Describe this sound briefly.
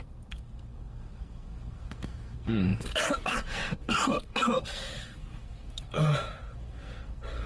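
A man clearing his throat and coughing in short bouts, over a steady low hum inside a car.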